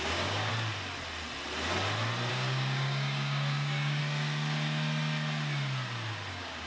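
Geely MK Cross 1.5-litre 16-valve four-cylinder petrol engine being revved: two short blips of the throttle, then revs held high for about four seconds before dropping back toward idle near the end.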